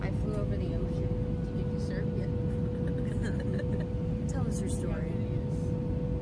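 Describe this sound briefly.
Airliner cabin noise: jet engines running with a dense low rumble and a steady held tone.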